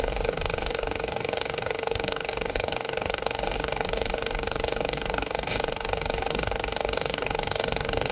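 A steady, fast mechanical clatter over a set of held steady tones, cutting off abruptly near the end.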